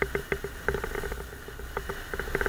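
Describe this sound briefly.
Irregular clattering clicks and knocks as a Honda NC750X motorcycle rides over a rough dirt lane.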